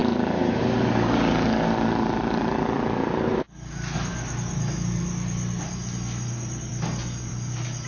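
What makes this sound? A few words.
rooster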